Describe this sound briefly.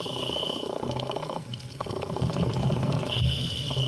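Scuba diver breathing underwater through a regulator.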